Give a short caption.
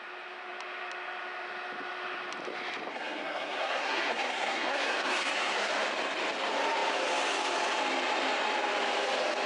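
ICE-T (DB class 411) electric multiple unit pulling into a station platform and rolling past close by.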